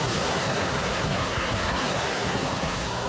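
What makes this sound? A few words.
ocean surf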